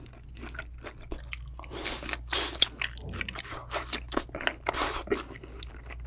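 Close-miked wet chewing of a thick slice of raw yellowtail sashimi coated in red pepper sauce: irregular moist smacks and clicks of the mouth and lips. A loud wet sound at the very start as the slice is taken into the mouth.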